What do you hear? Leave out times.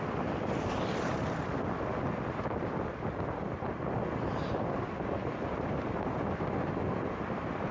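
Wind buffeting a microphone on the outside of a moving car, over steady road rumble.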